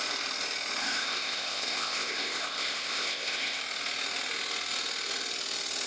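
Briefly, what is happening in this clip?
Bowl gouge, freshly sharpened on a CBN wheel, taking a continuous shear cut on the outside of a wooden bowl spinning on a wood lathe. A steady hiss of shavings peeling off runs over the lathe's steady hum, and the clean, even cut shows a sharp edge.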